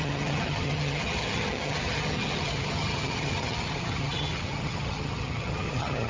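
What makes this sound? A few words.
engine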